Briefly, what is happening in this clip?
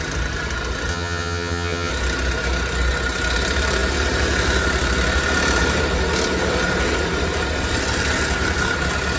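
Upside-down bicycle's rear wheel and homemade spring-loaded cassette gear shifter spinning fast: a steady mechanical whirring with a high whine.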